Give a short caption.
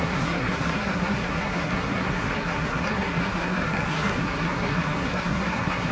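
A Volvo D7C six-cylinder diesel in a Volvo B7L single-decker bus, heard from inside the passenger saloon, running with a steady low hum.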